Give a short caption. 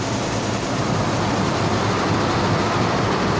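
A multi-head MAYA computerised embroidery machine running at high speed.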